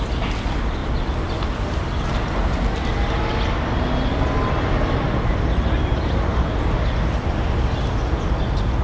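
Steady low outdoor rumble, with a faint sound gliding in pitch around the middle.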